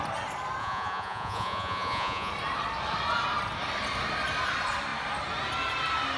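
Live basketball game in a gym: steady crowd noise with scattered shouts, and the ball bouncing on the court during play.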